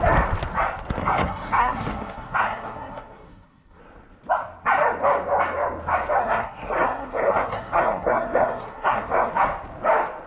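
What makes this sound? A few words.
dog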